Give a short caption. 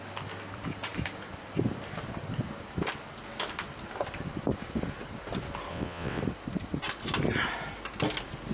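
Knocks, creaks and scraping of an old wooden door being pushed and squeezed through, with footsteps and scuffs.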